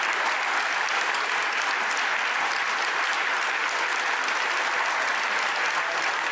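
A theatre audience applauding: a steady, dense patter of many hands clapping.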